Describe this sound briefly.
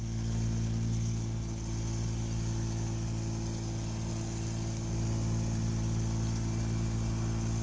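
A small boat motor running steadily under way, with the rush of wind and water over it.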